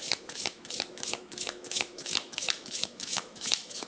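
A deck of divination cards being shuffled by hand: a rapid run of crisp card clicks, several a second.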